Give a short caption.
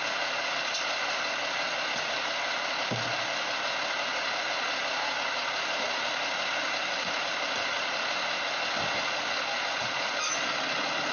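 Peterbilt 320 refuse truck's diesel engine idling steadily, with scattered short knocks from plastic garbage cans being handled and tipped into its front-loader bin.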